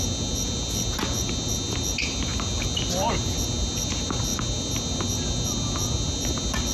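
Crickets chirping in a steady, regular pulse of about three chirps a second, with a few sharp knocks scattered through, the loudest a little under one and a half seconds in.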